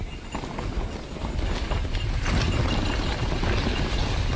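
Mountain bike ridden along a leaf-strewn dirt trail: the tyres roll over leaves and ground with a steady stream of knocks and rattles from the bike over bumps, under a low rumble that gets louder about two seconds in.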